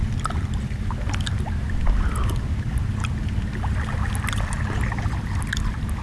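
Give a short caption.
Small wooden boat on calm water.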